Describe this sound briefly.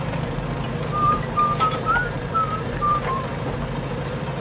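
A whistled tune of short chirping notes, repeated in phrases, over a steady low engine-like hum, with a few sharp clicks.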